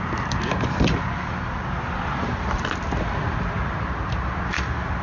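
A 2019 Ford F-150 pickup's door hardware: a heavy clunk about a second in, a light click near three seconds, and a sharp, louder click near the end, as the door is worked open.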